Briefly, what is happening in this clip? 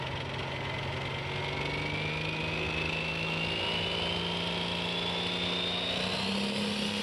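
Super stock pulling tractor's turbocharged diesel engine revving up hard, with a high turbo whine rising in pitch alongside it, both holding at full power.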